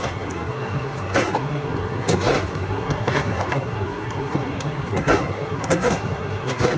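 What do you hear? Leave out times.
Kitchen knife cutting raw chicken breast on a wooden chopping board: irregular knocks as the blade meets the board, with sawing and scraping strokes between them. A steady low hum runs underneath.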